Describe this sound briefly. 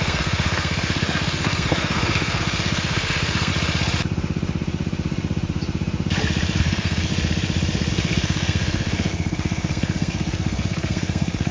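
Chicken wings deep-frying in a wok of hot oil, a steady sizzle and bubbling, over a low steady rumble. The sizzle changes abruptly several times.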